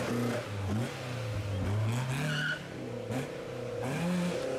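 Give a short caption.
Classic Ford car engine revving hard again and again, its pitch rising and falling several times, with tyres spinning in a burnout.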